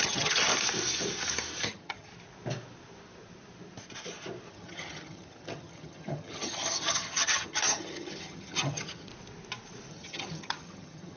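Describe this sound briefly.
Crinkly plastic candy-kit bag being handled and opened, in three long crackling bursts, with scattered light clicks and taps as plastic parts are set on the table.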